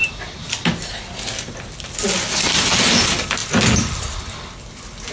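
A hound snuffling and sniffing hard with its nose in the dirt. There is one sharp knock about half a second in, and a run of louder snuffling in the middle that peaks just before it dies down.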